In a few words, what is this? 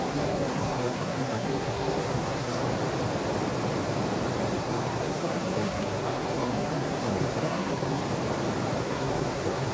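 waterfall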